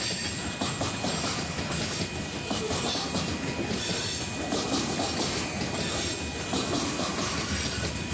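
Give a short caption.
Covered hopper cars of a Union Pacific grain train rolling past: a steady rumble and rattle of steel wheels on rail, with clickety-clack over the rail joints and high, wavering wheel squeal.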